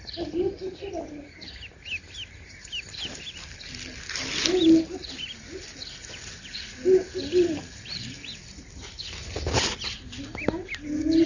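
A group of ducklings peeping: many short, high cheeps, faint and overlapping, with a few lower calls mixed in now and then.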